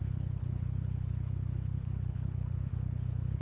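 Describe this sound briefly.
2014 Yamaha FZ-09's 847 cc inline-three engine running at a steady pitch, heard from the bike itself, with no revving up or down.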